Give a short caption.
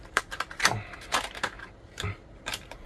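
Stiff clear plastic blister pack and its cardboard backing card being handled and opened by hand: irregular sharp crackles and clicks.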